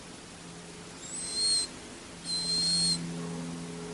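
Russian hound howling ('singing'): two drawn-out, steady high notes, the first starting about a second in and the second about two and a half seconds in, with a short pause between them.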